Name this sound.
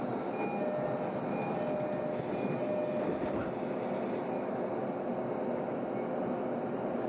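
train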